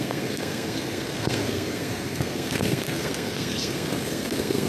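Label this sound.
clicks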